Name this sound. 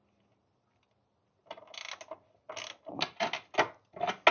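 ratchet wrench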